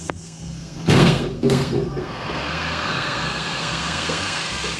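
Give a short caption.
Hot-air heat gun blowing with a steady fan hiss as it heats old rubbery underseal on a car's inner fender.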